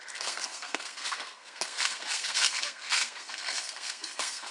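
Scuffle on a trampoline: bodies and boxing gloves knocking and rustling on the mat as one boxer grapples and punches the other. It comes as a busy run of short irregular knocks over a steady rustle, starting just after the opening moment.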